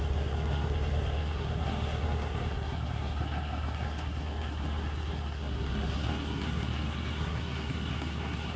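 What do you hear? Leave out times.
Dodge Ram pickup's engine running steadily at low revs while the truck pulls on a tow cord.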